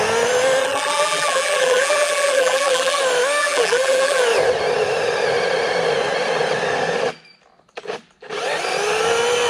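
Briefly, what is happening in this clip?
Greenworks Commercial GS180 18-inch cordless electric chainsaw cutting into the base of a large tree trunk, its motor whine wavering in pitch.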